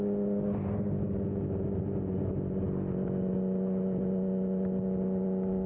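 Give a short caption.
Yamaha MT-09 three-cylinder engine through a Yoshimura R55 slip-on exhaust, heard from the rider's seat while cruising.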